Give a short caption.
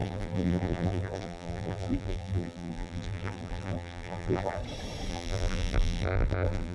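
Scuba diver breathing through a regulator underwater: a short high hiss of the inhale.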